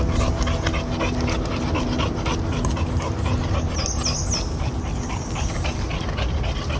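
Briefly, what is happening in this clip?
A dog panting hard, in quick, even breaths close to the microphone.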